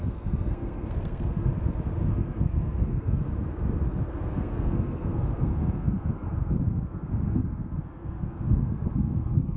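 Boeing 787-9 jet engines at taxi power, a steady rumble, with gusty wind buffeting the microphone and making the low end rise and fall.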